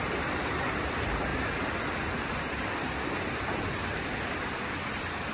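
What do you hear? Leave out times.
Special-effects noise of the Earthquake attraction's collapsing subway-station set.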